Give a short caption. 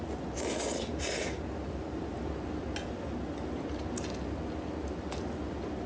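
Ramen noodles being slurped and chewed.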